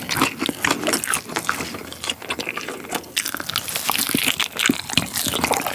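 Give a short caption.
A person biting and chewing chili-pepper-coated chicken close to the microphone: continual mouth sounds with many small irregular crunches and clicks.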